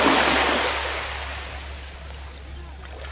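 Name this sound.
waves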